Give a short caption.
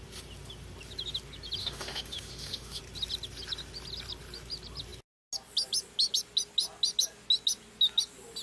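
Baby chicks peeping.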